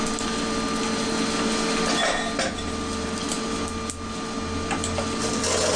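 Steady low electrical hum, with a low drone that grows a little stronger about halfway through and a couple of faint, brief handling noises.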